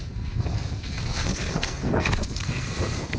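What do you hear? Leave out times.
Skis hissing and scraping over thin, packed snow through a series of turns, with wind rumbling on the microphone of a helmet camera.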